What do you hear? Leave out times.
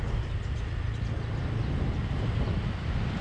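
Steady low wind rumble on the microphone of a camera mounted on a moving vehicle, with road and engine noise underneath.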